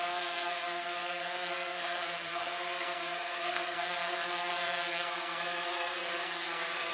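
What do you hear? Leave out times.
DJI Phantom 3 Advanced quadcopter's propellers whining steadily overhead, a stack of several tones that shift slightly in pitch as it climbs and comes back down. The noise is a little stronger than usual because the drone is carrying the weight of a flashlight fitted to it.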